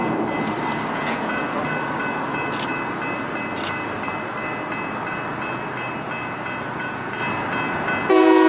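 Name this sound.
train horn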